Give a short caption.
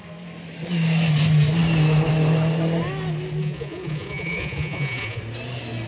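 Two rally cars in turn taking a hairpin, their engines revving hard, the pitch rising and falling as they brake, shift and accelerate away.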